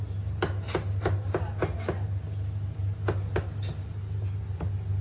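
Cleaver chopping cooked donkey meat on a thick round wooden chopping block: sharp knocks in a quick run of about seven, then a run of three, then a single chop near the end. A steady low hum runs underneath.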